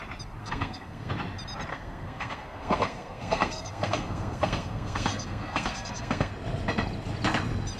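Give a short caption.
A single-car Tenryū Hamanako Railroad diesel railcar running past, its wheels clacking over the rail joints with a low engine rumble underneath.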